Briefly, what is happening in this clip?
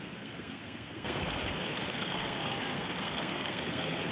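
Rushing stream water, a steady hiss.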